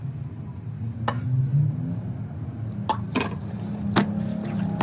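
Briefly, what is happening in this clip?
Scattered sharp clicks and knocks of a knife and gloved hands against a plastic cutting board while raw brisket is trimmed.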